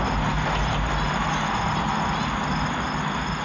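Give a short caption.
Scattered knocks and clanks from work on a truck chassis, over a steady chirring of crickets.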